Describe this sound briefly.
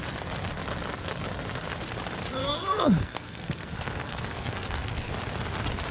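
Steady rain falling on an umbrella and wet asphalt shingles.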